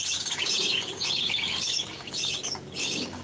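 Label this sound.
budgerigar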